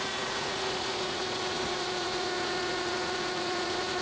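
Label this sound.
electric whine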